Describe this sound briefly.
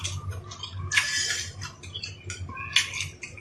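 Eating sounds: chewing and wet mouth noises, with many small clicks as chopsticks work in a ceramic bowl of garlic dipping sauce. A steady low hum runs underneath.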